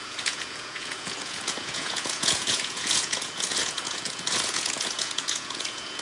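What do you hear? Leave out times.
A plastic bag of shredded cheese crinkling and rustling in irregular bursts as a hand reaches in for cheese.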